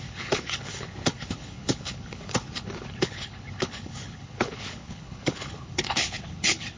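A hand digging tool chopping into hard, dry earth: about a dozen sharp strikes, roughly one every two-thirds of a second.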